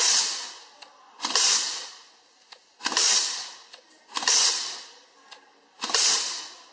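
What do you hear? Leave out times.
Semi-automatic side-feed wire stripping and crimping machine (WPM 2008A2) cycling.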